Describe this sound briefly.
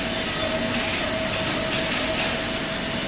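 Vertical CNC machining center milling a workpiece under flood coolant: the spindle and cutter run with a steady faint tone over an even hiss of coolant spray and cutting.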